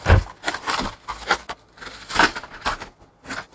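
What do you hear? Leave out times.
Bench handling noises: a scatter of small clicks, taps and light knocks.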